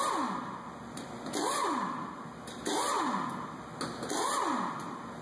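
Power wrench spinning the lug nuts on a car's front wheel: five short whirs about a second and a half apart, each starting sharply and falling in pitch as the tool winds down, one for each nut.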